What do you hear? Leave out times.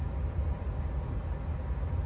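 Steady rumbling hum of a powered-up Boeing 737 MAX flight deck, the airflow of its air-conditioning and equipment cooling, with a faint steady whine above it.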